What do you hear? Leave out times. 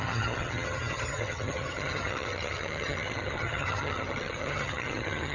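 Amtrak passenger train's coaches rolling past on the rails in a loud, steady rush.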